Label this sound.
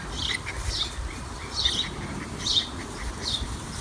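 bird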